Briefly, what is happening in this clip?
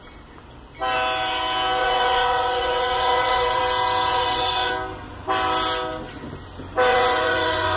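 Air horn of an approaching BNSF freight locomotive sounding the grade-crossing warning. It gives four chord blasts.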